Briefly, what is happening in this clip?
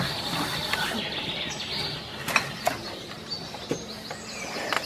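Birds chirping in the trees, with a few short clicks and knocks from the rope and wooden pulley of a basket hoist as the basket is hauled up.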